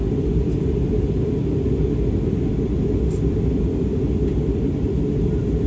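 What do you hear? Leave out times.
Airliner cabin noise heard from a window seat: a steady, loud low rumble of jet engines and airflow.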